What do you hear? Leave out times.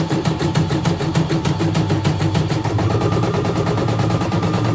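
CNY E900 computerized embroidery machine stitching a design: the needle mechanism runs in a fast, even rhythm while the hoop carriage moves.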